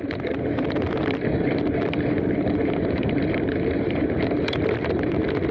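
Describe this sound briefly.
Mountain bike being ridden along a dirt forest trail: a steady rush of wind on the microphone and tyre noise, with frequent rattling clicks and knocks from bumps.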